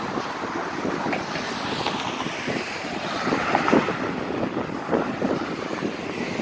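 Road traffic: a car drives past close by, its tyre and engine noise swelling in the middle, with wind buffeting the phone's microphone.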